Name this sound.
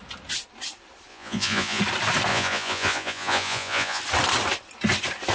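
leaf rustling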